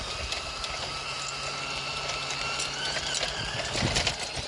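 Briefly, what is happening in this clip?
1/24-scale RC rock crawler's small electric motor and geartrain whining as it drives, the whine shifting a little in pitch, with frequent small clicks and ticks throughout.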